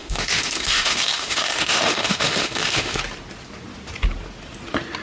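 Shiny foil wrapper of a Topps Cricket Attax trading-card pack crinkling and crackling as it is torn open by hand, for about three seconds. After that come a few light clicks and rustles as the cards are handled.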